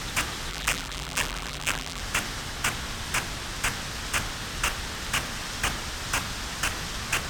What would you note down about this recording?
field irrigation system ... xlr SASS to Zoom F6 ... a Bauer SR 140 ultra sprinkler to Bauer Rainstart E irrigation system ... SASS on the ground ... the sprinkler system gradually gets pulled back to the unit so it is constantly moving ...